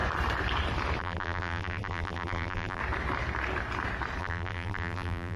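Scattered hand-clapping from a small audience, a few separate claps a second, thinning out and dying away toward the end.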